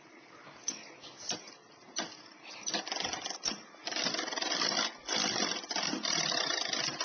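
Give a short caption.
Two Beyblade metal-wheel spinning tops, Lightning L-Drago 100HF and Rock Aries ED145B, whirring in a plastic stadium. Their metal wheels clash.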